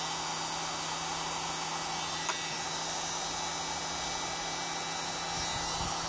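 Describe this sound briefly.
Lidl electric straight grinder running with a burr carving olive wood.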